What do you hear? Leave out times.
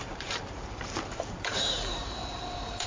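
Battery-powered caulk gun running as it drives a bead of caulk along the sill.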